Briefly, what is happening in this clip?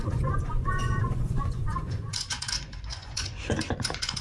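A few short, faint high tones over a low hum.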